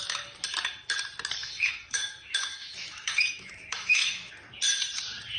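Spoon clinking and scraping against a bowl and a glass blender jar as soaked rice is spooned into the jar: a quick, irregular run of light clinks, about two or three a second.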